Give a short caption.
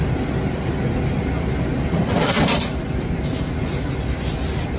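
Screwdriver work on the stainless-steel panel of a Bunn commercial coffee brewer: scattered metal clicks and clinks as screws are turned out and set down.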